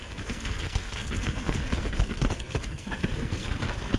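Mountainboard wheels rolling fast over rough, snowy ground: a steady rumbling noise with constant irregular clattering and knocks.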